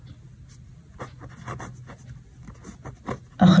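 Felt-tip marker writing on paper: a run of faint, short scratchy strokes as a word is written out, followed near the end by a spoken word.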